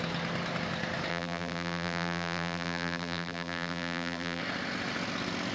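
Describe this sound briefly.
Several Victa two-stroke lawn mower engines running together at idle, loud through their mufflers.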